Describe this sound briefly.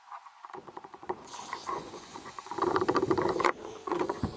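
A screwdriver tip scrapes and taps on the kayak's polyethylene plastic.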